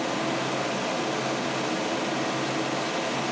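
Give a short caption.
John Deere 210G excavator's diesel engine running steadily at close range.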